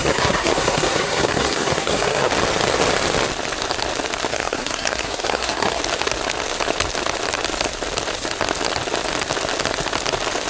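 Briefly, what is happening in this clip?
Heavy rain falling steadily on a tent and its tarp, an even hiss of drops.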